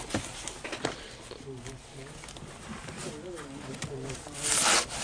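Cardboard LP record sleeves sliding and scraping against each other as they are flipped through in a bin, loudest at the start and again about four and a half seconds in, with a few light knocks. Quieter talking in the background between the flips.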